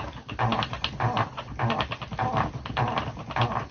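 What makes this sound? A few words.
spinning wheel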